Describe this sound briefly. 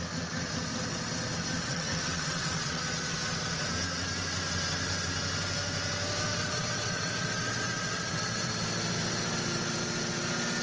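Ford 351 Windsor V8 idling cold on a closed choke shortly after a frosty cold start, running steadily.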